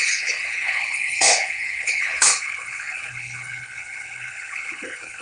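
A metal spatula scrapes and knocks against a kadhai while paneer bhurji is stirred over a steady frying sizzle, with two sharp clanks about a second and a half and two and a half seconds in. It grows quieter once the stirring stops.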